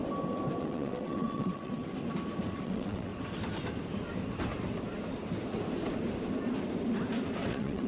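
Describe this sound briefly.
Narrow-gauge steam train running, heard from the open window of a carriage: a steady rumble and clatter of the wheels on the rails.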